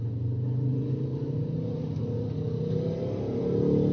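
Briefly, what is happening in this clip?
Car engines driving past, getting louder.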